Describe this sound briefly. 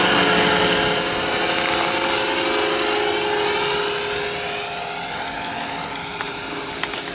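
The four small propeller motors of a homemade four-motor RC airplane whining and buzzing as it takes off and flies.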